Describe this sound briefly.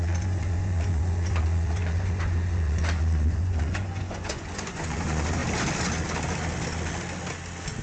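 Diesel engine of a Nissan/Hanix 450 4.5-ton mini excavator running while the boom and arm are worked and the upper structure slews.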